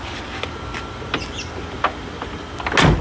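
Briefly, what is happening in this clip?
Small clicks and knocks from a 1992 Mercedes-Benz G-Wagen's interior fittings being handled.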